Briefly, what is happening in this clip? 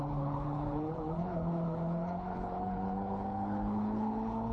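Turbocharged Volkswagen Polo race car engine at racing speed, heard from inside the stripped cabin. Its note climbs steadily along the straights and drops several times under braking for corners.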